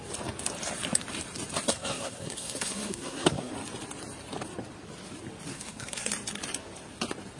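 Crusty tandoor-baked flatbread being torn apart by hand, its crust giving faint, irregular crackles and rustles.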